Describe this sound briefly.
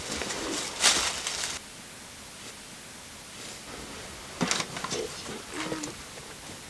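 Soft rustling and handling noises, as of cloth and stuffed toys being moved, with a few light clicks and knocks.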